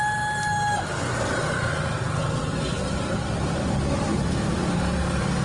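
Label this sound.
rooster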